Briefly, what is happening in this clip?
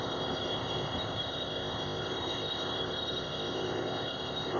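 Steady drone of a vehicle travelling at speed, heard from inside: engine and road noise with a thin, steady high whine over it, unbroken throughout.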